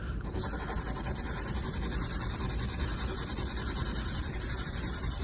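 Green scouring pad scrubbed quickly back and forth over degreaser-coated, greasy stainless steel, making a steady, hissy rubbing that pulses with each stroke.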